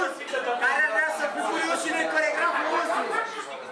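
Several people talking at once: overlapping chatter and conversation among party guests in a room.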